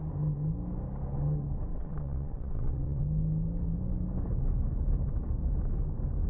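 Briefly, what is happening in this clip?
Car driving over cobblestone paving, heard from inside the cabin: the engine runs under a low rumble from the tyres on the stones, with small rattles and knocks.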